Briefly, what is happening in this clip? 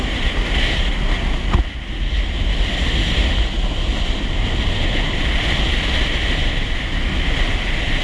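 Personal watercraft running at speed on open water, its engine and jet mixed with a steady rush of water and heavy wind buffeting the microphone.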